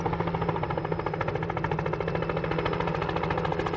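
Small helicopter's main rotor chopping in a fast, even beat, with a steady engine hum underneath.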